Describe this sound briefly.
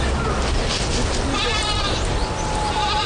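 A young goat's faint, wavering bleats several times over a low, steady outdoor rumble, with scattered high calls mixed in.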